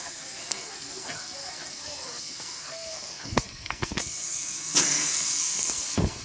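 Steam locomotive letting off a burst of steam, a hiss lasting about a second from about four and a half seconds in, between a few sharp knocks before and after. Faint voices sound in the background.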